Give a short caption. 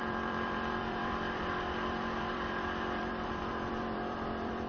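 A stock car's V8 engine holding a steady high pitch at sustained full throttle, heard from inside the cockpit over the rush of wind and road noise. There are no gear changes or lifts.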